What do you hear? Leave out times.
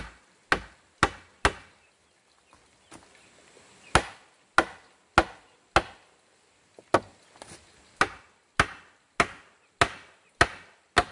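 Steady background hiss.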